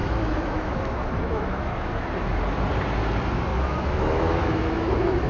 Berlin: Vermessungspunkt Maybachufer / Bürknerstraße - Klangvermessung Kreuzkölln ::: 28.01.2011 ::: 17:01